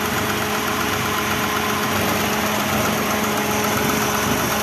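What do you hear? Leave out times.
Perodua Kancil's small three-cylinder petrol engine idling steadily.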